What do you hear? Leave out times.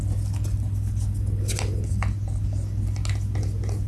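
Toast and a paperboard takeout box being handled with fingers and a wooden spoon: scattered light rustles, scrapes and clicks, a few sharper than the rest, over a steady low hum.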